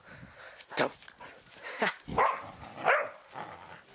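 A dog barking several times in short, sharp barks, excited during play with a rope tug toy.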